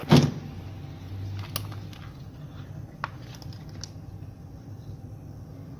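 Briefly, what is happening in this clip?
Handling clicks and knocks as a wire is fitted to a battery terminal clamp.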